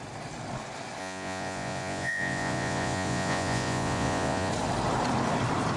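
Manx Electric Railway tram car passing close by: a steady low hum under a rumble of wheels on the rails that grows louder as it goes past. A short click comes about two seconds in.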